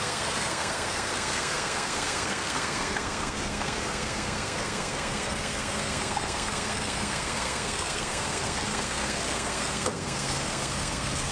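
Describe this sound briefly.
Water gushing from a water truck's rear spray bar onto gravel, a steady rushing hiss, with the truck's International DT466 diesel engine running underneath.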